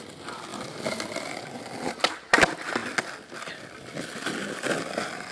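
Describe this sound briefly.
Skateboard wheels rolling over a concrete driveway, broken about a dozen times at irregular intervals by sharp clacks of the board hitting the concrete as the skater warms up and attempts tricks.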